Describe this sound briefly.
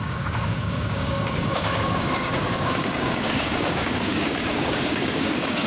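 Pakistan Railways passenger express passing at speed.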